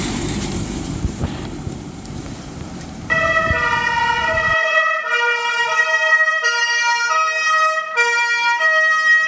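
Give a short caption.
Fire trucks driving past: road and engine noise, with a truck's low engine rumble rising and falling as it passes.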